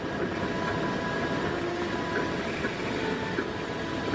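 Steady road and engine noise inside the cabin of a moving car, a low rumble without letup.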